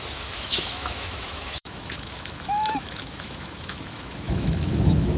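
Low rumbling noise, like wind or handling on a close microphone, growing much louder about four and a half seconds in. A single short, faint, high call sounds about two and a half seconds in.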